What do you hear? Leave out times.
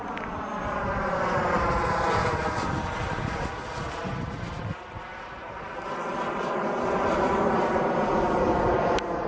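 Kerosene-fuelled model jet turbine of a radio-controlled BAe Hawk in flight.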